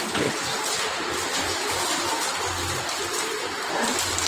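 Water spraying from a hose and splashing steadily onto a bull's coat and the wet concrete floor as the animal is washed down.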